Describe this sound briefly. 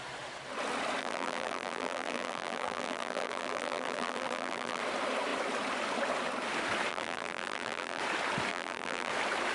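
Stream water running and trickling over rocks and pebbles, a steady rush.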